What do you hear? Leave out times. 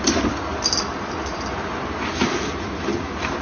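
Light rustling of toilet paper and scattered small clicks as a cat paws and bites at a toilet-paper roll on its holder, over a low room hum.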